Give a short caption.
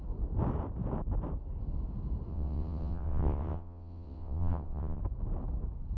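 Airflow from paraglider flight buffeting the camera microphone: a loud, continuous low rumble that swells and drops in irregular gusts.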